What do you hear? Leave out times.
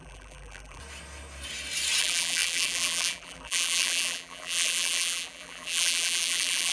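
Forstner bit in a tailstock drill chuck boring into spinning chokecherry end grain on a wood lathe, hollowing out a goblet's cup.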